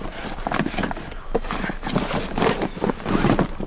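Irregular rustling and light knocks as a compact bicycle pressure washer is pushed into a waterproof storage bag.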